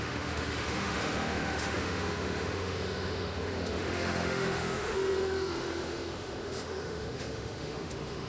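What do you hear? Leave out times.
Motor vehicle engine noise.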